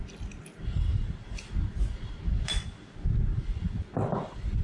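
A metal spoon clinks sharply once against ceramic, with a brief ring, among dull low knocks as the clay mortar and wooden pestle are handled on the table.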